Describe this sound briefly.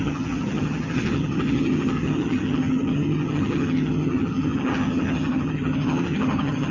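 Concrete mixer's engine running steadily as the drum turns, with a strong steady hum.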